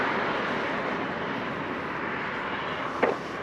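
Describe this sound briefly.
A vehicle passing by.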